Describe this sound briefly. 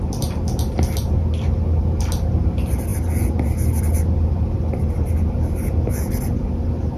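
Apple Pencil tip scratching and tapping on an iPad's glass screen in short, irregular sketching strokes, faint over a low steady hum.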